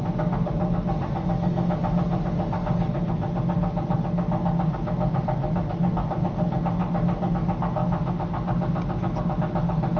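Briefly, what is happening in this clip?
Vacuum pump running steadily with an even mechanical hum, pumping down the chamber over nitrogen that has frozen solid under the low pressure.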